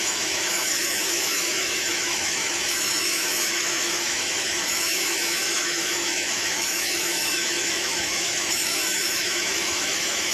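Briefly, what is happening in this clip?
Band saw running steadily, its blade resawing a wooden board into thin slabs.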